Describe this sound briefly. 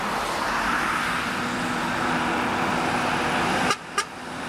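Heavy diesel lorries and cars passing close by on a highway, the traffic noise swelling and fading as vehicles go by, with a vehicle horn sounding.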